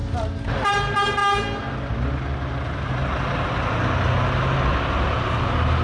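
Coach bus horn sounding three short toots, then the coach's engine running with a low rumble as the bus drives off, its noise growing louder.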